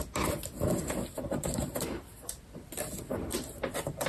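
Light, irregular taps and clicks with faint scraping as a small paper envelope is pressed and its folds creased with a pointed folding tool on a plastic scoring board.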